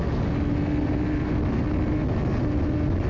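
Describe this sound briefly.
Onboard sound of a USAC midget race car's four-cylinder engine at racing speed, with wind rushing past.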